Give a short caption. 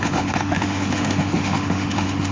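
Plastic spoon stirring liquid sauce in a plastic tub: faint, irregular clicks and taps over a low steady hum.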